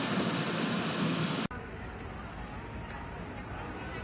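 Road and wind noise inside a moving car's cabin. About one and a half seconds in, it cuts off suddenly and gives way to quieter street noise with a low rumble.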